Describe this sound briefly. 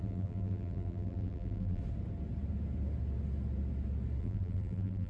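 Passenger jet heard from inside the cabin during takeoff.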